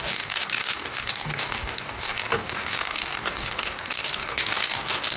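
Wooden pestle crushing and grinding chili paste in a wooden mortar, mixed with the crinkling of a small plastic bag as peanuts are tipped out of it into the mortar. Dense, irregular crackling throughout.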